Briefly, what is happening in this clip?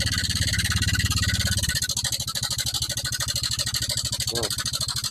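Honda Vario 125 scooter's single-cylinder engine running with a harsh, clattering mechanical noise, a rattle like a sewing machine or typewriter. It is typical of a slack cam chain and tensioner.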